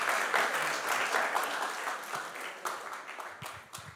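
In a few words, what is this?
applause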